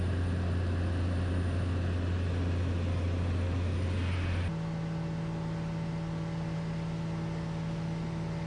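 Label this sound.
engine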